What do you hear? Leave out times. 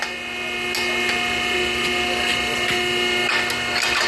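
Hydraulic flange-expanding ram tool humming steadily while metal exhaust pipe and collets knock and clank against the steel tool head as the pipe is fitted and worked.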